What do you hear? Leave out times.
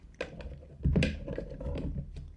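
Close-miked crunching and clicking sounds: a few sharp clicks.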